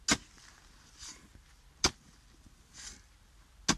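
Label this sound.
hoe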